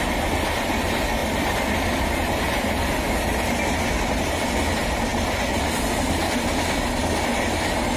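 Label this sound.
train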